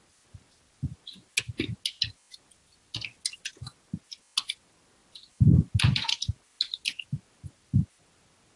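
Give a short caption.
Computer keyboard and mouse clicks while text is typed: sparse and irregular.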